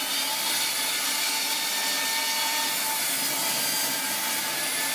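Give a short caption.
Table saw running continuously while a 2x softwood board is ripped lengthwise in repeated passes. The saw's whine sags and recovers several times as the blade takes each cut.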